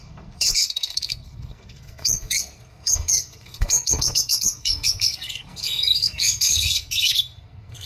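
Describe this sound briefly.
African lovebirds calling in an aviary: quick, high-pitched chirps in irregular clusters, with short pauses between them.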